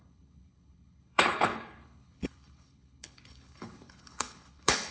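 Cling film crackling as it is handled and pressed over a tray of dough balls: two loud crinkling bursts about one and a half seconds in, a few light taps, then a sharp knock near the end.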